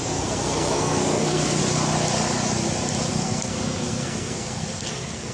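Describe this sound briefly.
A passing motor vehicle.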